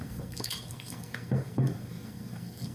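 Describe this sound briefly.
Mostly quiet room with a few faint, scattered sounds: gulps and mouth noises from a person drinking milk and chewing, and a few soft knocks.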